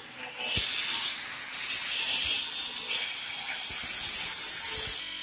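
Angle grinder working stainless steel railing, a harsh hiss that starts sharply about half a second in and holds steady, with a brief break near the end.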